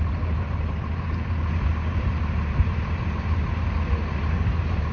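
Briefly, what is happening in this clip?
Steady low hum of an idling engine.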